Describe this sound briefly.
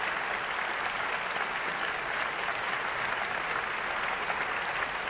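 Concert audience applauding in a large hall: dense, even clapping that holds steady in level.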